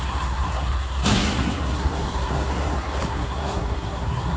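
Steady low outdoor rumble with one sharp knock about a second in.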